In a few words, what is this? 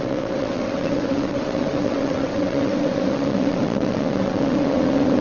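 tram engine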